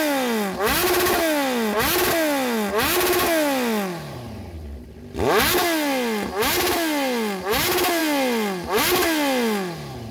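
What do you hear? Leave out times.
Kawasaki Z1000 inline-four running through a loud Austin Racing replica exhaust.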